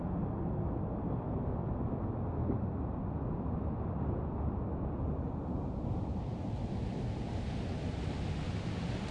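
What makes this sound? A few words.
river rapids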